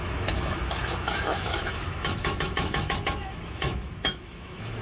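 Metal spatula clinking and scraping against a steel wok as noodles are stirred, with a quick run of six or seven clinks in the middle and a few single knocks either side. A low steady rumble runs underneath.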